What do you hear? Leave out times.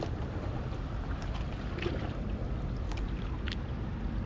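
Boat's quad 300 hp outboard engines idling as a steady low hum, with wind on the microphone and a few light clicks.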